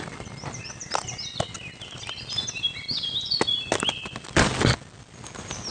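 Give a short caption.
Footsteps and rustling leaves as a person moves through vegetable-garden plants, with sharp clicks and crackles.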